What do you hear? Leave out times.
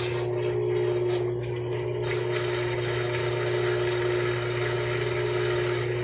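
Brastemp top-loading washing machine running, a steady motor and pump hum with water rushing as the basket and agitator turn the wet laundry.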